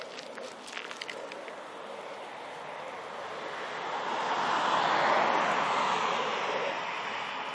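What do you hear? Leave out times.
Fighter jet flying over.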